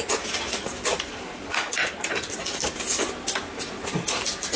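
People eating: irregular smacks and clicks of chewing and biting, with light taps of chopsticks on plates.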